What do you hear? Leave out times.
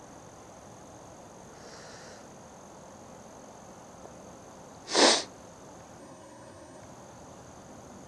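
Steady high-pitched chirring of crickets.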